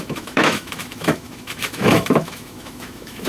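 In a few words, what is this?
MIG welder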